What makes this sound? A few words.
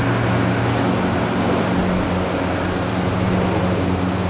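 jet engine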